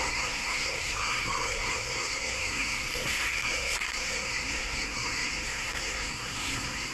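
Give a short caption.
Near-quiet background.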